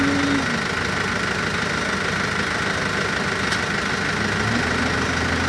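New Holland backhoe loader's diesel engine running steadily; its pitch drops under half a second in and rises again near the end as the throttle comes back up.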